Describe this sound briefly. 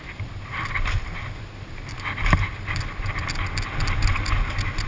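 Mountain bike descending a dirt trail, heard from a camera mounted on the bike or rider: low wind rumble on the microphone, with clattering and rattling of the bike over bumps.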